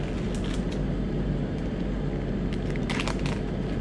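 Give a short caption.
Foil wrapper of a Magic: The Gathering set booster pack crinkling as it is torn open and the cards are drawn out. A few sharper crackles stand out over a steady background hiss.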